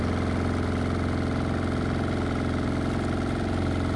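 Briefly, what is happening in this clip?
Boat engine running at a steady speed: an even low hum whose pitch and loudness do not change.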